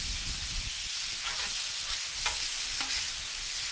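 Thin-sliced American Wagyu sirloin strips sizzling steadily on a Blackstone flat-top steel griddle, with a metal spatula scraping across the steel a few times as the meat is tossed.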